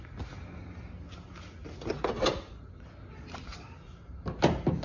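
Covers being fitted back on by hand: a few knocks and clicks, one group about two seconds in and a louder cluster near the end.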